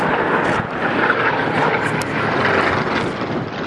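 Supermarine Spitfire fighters flying past, their piston engines making a steady drone.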